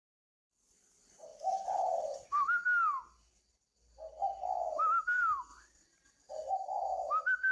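Spotted dove calling: the same cooing phrase three times, about every two and a half seconds. Each phrase is a low, rough coo followed by a higher, clear note that rises and then falls.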